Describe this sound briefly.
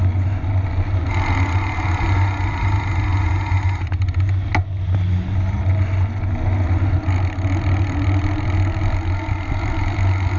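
Rolling noise from a mountain bike: the fat knobby tyre humming on asphalt, its pitch rising and falling with speed, over a steady low rumble of wind on the action camera's microphone.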